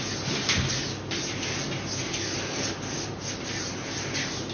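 Hands rubbing and stroking the bare skin of a thigh during a massage, pressing up the leg: faint, soft rubbing strokes.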